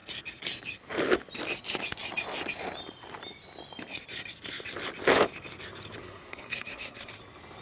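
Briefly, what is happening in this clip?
A blade sawing back and forth through a giant stingray's skin and flesh: repeated scraping strokes in runs with short breaks.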